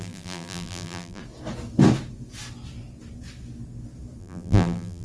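Two knocks about three seconds apart, the first the louder, from kitchen doors shutting as food is put away, over a faint steady low hum.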